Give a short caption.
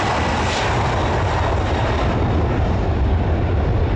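Airliner passing.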